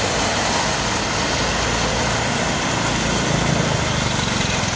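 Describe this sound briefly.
Steady outdoor street noise, an even rush.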